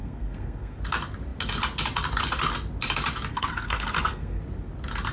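Typing on a computer keyboard: quick runs of key clicks in a few short bursts with brief pauses between them, after a quiet first second.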